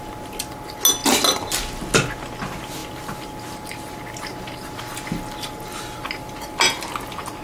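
Metal chopsticks and spoons clinking against ceramic bowls and plates during a meal: a few sharp clinks, the loudest about a second in and another near the end, with faint taps between.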